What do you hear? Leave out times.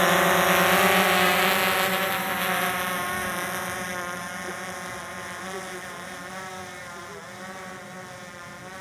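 Quadcopter camera drone's four motors and propellers buzzing steadily with several pitched tones as it lifts off and hovers.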